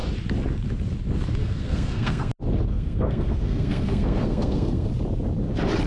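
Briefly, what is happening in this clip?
Wind buffeting an action camera's microphone, together with a snowboard running through deep powder snow.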